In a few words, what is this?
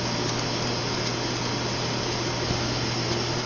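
machine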